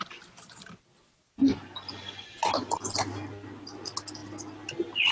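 Light clicks and taps of a rubber stamp and ink pad being handled on a tabletop, with one soft thump about one and a half seconds in and a rustling rub of a hand on paper near the end.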